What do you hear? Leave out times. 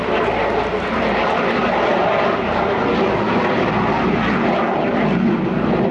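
Dassault Rafale twin-engine jet fighter flying a display overhead, its engines loud and steady.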